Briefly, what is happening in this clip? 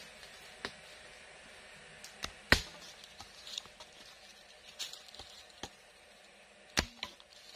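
Scattered knocks and taps of green bamboo poles and a hatchet being handled over dry leaf litter, with rustling of the leaves.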